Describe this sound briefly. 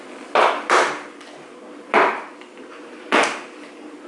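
A glass food-storage container with a plastic lid and a pair of long metal tongs being handled on a wooden counter: a series of sharp clicks and knocks, about eight in all, each with a short ring.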